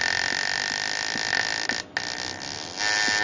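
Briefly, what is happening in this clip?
A 555-timer and MOSFET driver pulsing a microwave oven transformer that powers a magnetron, making a steady high-pitched electrical whine over a buzzing hiss while the magnetron puts out a small RF plasma flame at its antenna.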